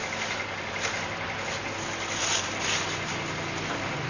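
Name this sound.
plastic bag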